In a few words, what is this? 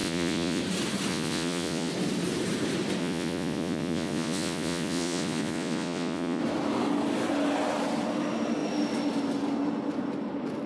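freight train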